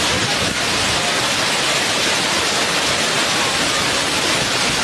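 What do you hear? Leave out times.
Waterfall: a steady, loud rush of falling water.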